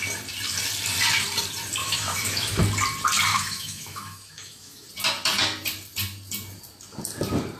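Water running from a sink's spray tap over a shaving brush being rinsed, stopping about halfway through. Then a run of quick, sharp flicks as the wet brush is shaken out.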